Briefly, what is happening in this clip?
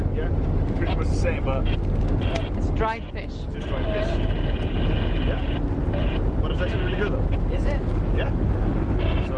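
Passenger van's engine and road rumble heard inside the cabin while driving, a steady low drone, with talking over it.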